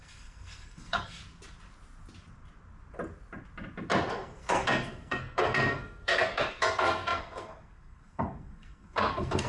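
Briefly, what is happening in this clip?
Metal clanking and knocking as a hollow TrailSport sway bar is worked into place under an SUV's front end, the bar bumping against the suspension.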